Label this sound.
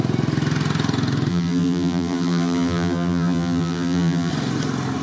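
small engine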